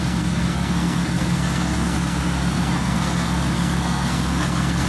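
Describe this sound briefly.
Tamco S7000 combine harvester's Isuzu 6HK1 six-cylinder diesel engine running steadily under load while harvesting corn, growing slowly louder as the machine comes nearer.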